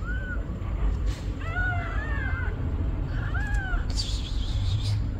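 Newborn kittens giving a handful of short, high, arched mews, several overlapping about one and a half seconds in. A brief hiss of noise comes about three and a half seconds in.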